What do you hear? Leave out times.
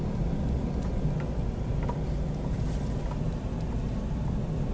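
Car cabin noise while driving slowly: a steady low engine and tyre rumble.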